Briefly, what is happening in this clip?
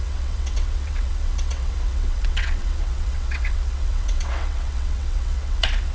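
Sparse, irregular single clicks of a computer mouse and keyboard keys, about a dozen in all, over a steady low hum.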